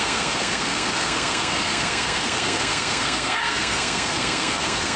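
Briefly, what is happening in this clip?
Steady hiss of background noise, with a few short vocal sounds.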